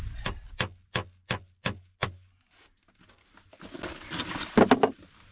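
A hammer striking a nail into a wooden wall in a quick run of about seven even blows, roughly three a second. After a short pause there is scuffling and a tight cluster of louder knocks about four and a half seconds in.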